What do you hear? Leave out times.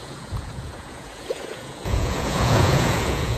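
Small sea waves washing onto a sandy shore.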